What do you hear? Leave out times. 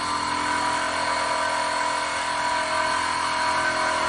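RIDGID 6-gallon oil-free pancake air compressor running steadily, supplying air down a hookah hose to a diver's third-lung regulator.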